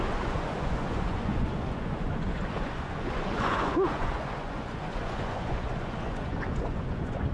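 Steady rush of waves on open water, with wind buffeting the microphone. About four seconds in there is a brief, short pitched sound.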